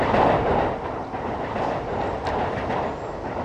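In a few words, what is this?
train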